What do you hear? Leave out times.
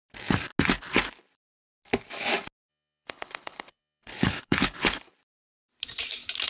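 Lego plastic pieces clicking and rattling in short separate bursts.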